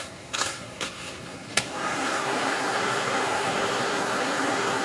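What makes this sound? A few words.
heat gun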